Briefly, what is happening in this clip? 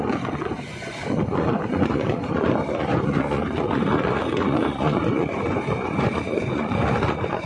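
Wind buffeting the microphone of a phone carried on a moving motorcycle, with the motorcycle's engine running underneath. The rumbling rush rises and falls unevenly.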